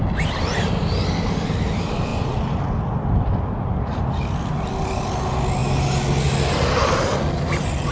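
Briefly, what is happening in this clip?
Electric radio-controlled car motors whining as the cars are driven around on asphalt, with tyre noise.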